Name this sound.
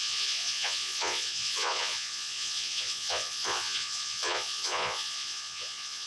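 frying food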